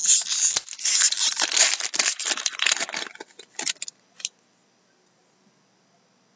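Foil wrapper of a hockey card pack being torn open and crinkled, a dense crackle for about three and a half seconds, followed by a few light clicks as the cards are handled.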